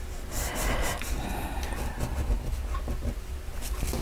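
Hands pressing and rubbing washi tape down onto a paper card: soft, irregular rubbing and rustling of paper, with a few faint small ticks.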